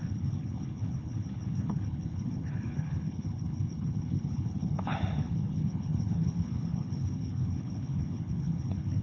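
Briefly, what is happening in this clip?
Insects trilling steadily and high-pitched, like crickets, over a low steady rumble.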